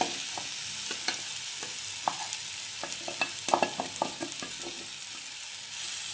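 Masala-marinated mushroom pieces sizzling in hot oil on a cast-iron tawa as they are scraped in from a bowl with a spoon. A run of sharp clicks and taps of the spoon against the bowl and pan sits over the sizzle, busiest about three and a half seconds in.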